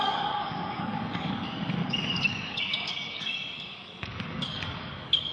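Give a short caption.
Basketball game on a hardwood gym floor.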